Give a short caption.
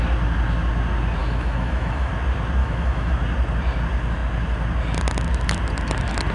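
Union Pacific freight rock train rolling by, a loud steady low diesel rumble that eases slightly.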